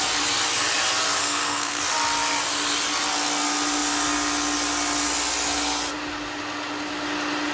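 Bauer belt and 6-inch disc sander's motor running with a steady hum while a piece of wood is pressed against the spinning sanding disc, making a loud sanding hiss. The sanding hiss stops about five and a half seconds in as the wood comes off the disc, and the motor keeps running.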